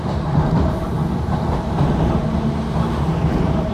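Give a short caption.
Inside a moving Class 455 electric multiple unit: the steady running rumble of the wheels on the rails, with a low steady hum and occasional faint clicks from the track.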